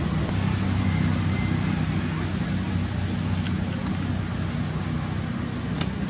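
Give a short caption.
A steady low engine-like hum.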